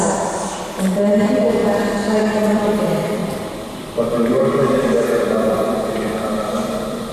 Strada Izvor, București, Romania - exhibtion in the center for contemporary art
Ambience inside the exhibition with Gary Hills and Popilotti Rist pieces